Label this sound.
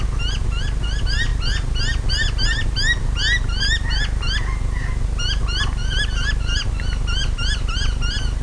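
bird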